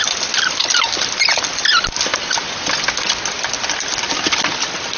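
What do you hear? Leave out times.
Paper and card crackling and clicking as 3D card puzzle pieces are pressed out of their sheets and slotted together.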